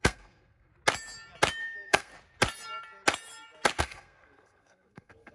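Eight carbine shots, irregularly spaced, fired while moving through a shooting stage; several are followed by a brief metallic ring, typical of hits on steel targets. Small faint clicks follow after the last pair of shots.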